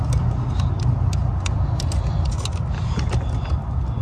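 Small sharp plastic clicks as a metal pick works at the locking tab of a white multi-pin seat wiring-harness connector, over a steady low rumble.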